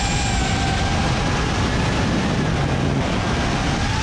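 Whir of a 5-inch FPV racing quad's BrotherHobby 2306 motors and three-blade props, heard from the onboard camera, holding a steady pitch that drifts slightly with throttle, over a rushing wind rumble on the microphone.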